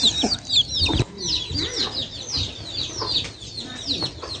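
Chickens clucking, with many short, high, falling calls in quick succession and a single knock about a second in.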